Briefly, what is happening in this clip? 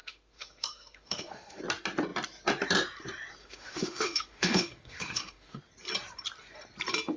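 Cutlery knocking and scraping against a plate or bowl while eating, in many irregular sharp clicks.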